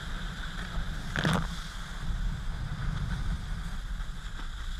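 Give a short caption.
Water rushing and spraying under a cable-towed wakeskate.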